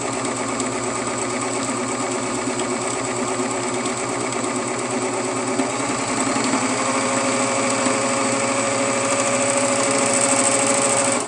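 Serger (overlock machine) running steadily, stitching a seam through shirt fabric. It grows a little louder in the second half, then stops suddenly near the end.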